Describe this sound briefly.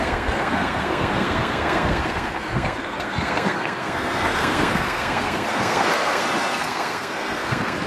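Wind buffeting the microphone over small waves lapping on a sandy shore, a steady rushing noise.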